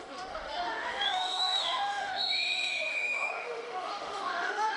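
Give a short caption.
Arena crowd of spectators and coaches shouting and chattering over one another during a wrestling bout.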